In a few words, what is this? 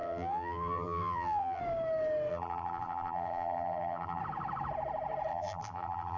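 siren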